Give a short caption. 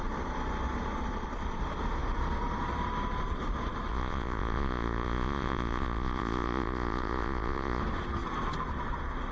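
Go-kart engine at racing speed, heard from onboard, its pitch climbing along the straights and dropping back for the corners, over a heavy low rumble.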